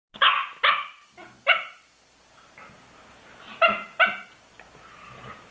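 A small dog barking in short, sharp barks: three in quick succession, then a pair about four seconds in. The barks are one dog goading another to play.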